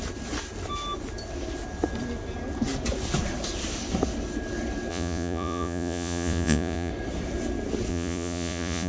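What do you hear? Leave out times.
Steady low rumble of a moving vehicle, with three brief faint beeps.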